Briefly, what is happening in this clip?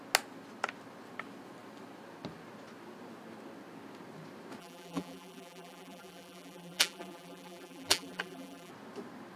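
Plastic clips of an Amazon Kindle tablet's back panel clicking as the panel is pried loose around its edge: about a dozen short, sharp clicks at uneven intervals.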